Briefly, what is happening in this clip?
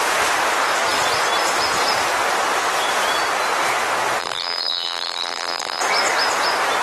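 Songbirds calling in woodland over a faint steady hiss: scattered short high chirps.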